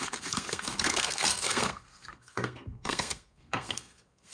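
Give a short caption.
Crumpled brown kraft packing paper crinkling and rustling as it is unwrapped from small plastic toy pieces by hand.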